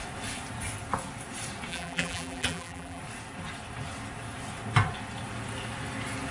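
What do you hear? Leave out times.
Wooden spatula stirring chopped chicken and basil in a nonstick wok, with scattered scrapes and knocks against the pan over steady sizzling.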